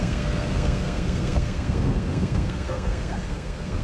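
Motorboat underway at speed: the engine's steady drone mixed with the rush of water and wind along the hull, heavy and rumbling in the low end.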